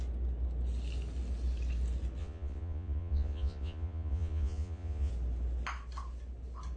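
Water poured from plastic measuring cups into a saucepan of dry couscous, splashing and trickling onto the grains, with a few light knocks near the end.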